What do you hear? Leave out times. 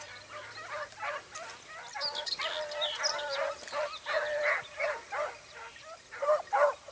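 Beagle baying in bouts of rapid, pitched yelps with short pauses between, the hound giving tongue as it runs a hare's scent trail through the scrub.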